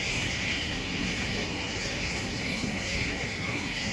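Propane tank leaking, its gas escaping in a steady high hiss as it sprays out in a white plume.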